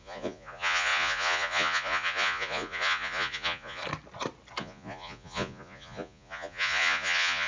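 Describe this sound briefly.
A dog eating dry kibble from a bowl.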